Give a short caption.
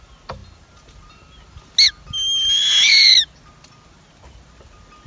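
Shikra chick calling in the nest.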